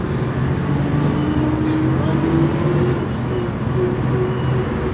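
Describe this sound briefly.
Inside a MAN Lion's Classic city bus under way: its MAN E2876 CNG engine and ZF Ecomat six-speed automatic gearbox are heard in the cabin.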